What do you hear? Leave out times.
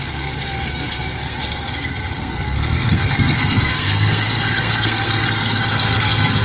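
Engines of a tracked rice-hauling cart and a combine harvester running steadily.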